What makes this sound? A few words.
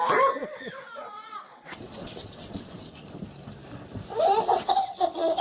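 baby laughter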